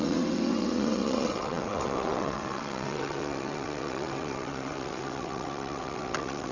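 Dirt bike engine heard from the rider's helmet camera, pulling up in pitch under throttle for the first second or so, then after a brief break around two seconds settling into a steady pitch while cruising.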